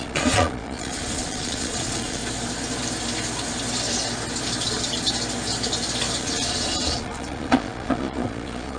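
Kitchen tap running steadily for about six seconds, then shut off suddenly, with a few light knocks before it starts.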